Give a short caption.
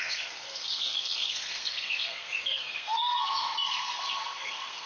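A chorus of songbirds singing.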